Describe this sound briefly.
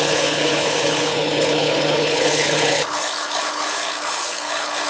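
Wood lathe spinning a wood blank while a gouge cuts it: a steady scraping hiss of the tool on the wood over the lathe's motor hum.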